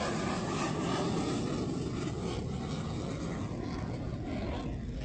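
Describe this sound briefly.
Military fighter jet taking off and climbing away.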